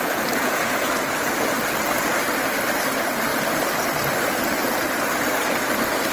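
A shallow river running over rocks: a steady rush and gurgle of flowing water.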